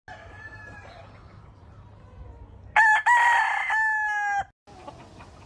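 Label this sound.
rooster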